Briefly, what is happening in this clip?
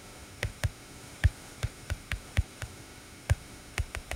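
Typing on an iPad's on-screen keyboard: an irregular run of about eighteen light keystroke clicks as a short line of text is entered.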